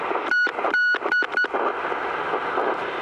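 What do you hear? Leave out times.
CB radio receiver static: a steady hiss from the set's speaker with the squelch open on an empty channel, switching on abruptly.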